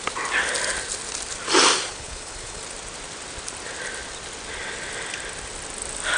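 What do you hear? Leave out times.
Cyclist breathing hard while riding a rutted dirt track: three loud puffs of breath.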